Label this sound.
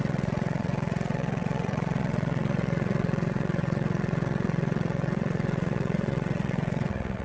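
ride-on mower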